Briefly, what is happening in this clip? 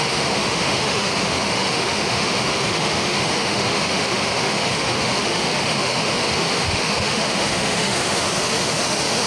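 Dangar Falls, a waterfall plunging into its pool, giving a steady, even rushing roar, with a few soft low thumps.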